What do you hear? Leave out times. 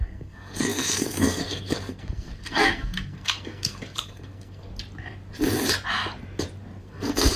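A woman biting and chewing soft, sauce-coated seafood pulled off wooden skewers, close to the microphone.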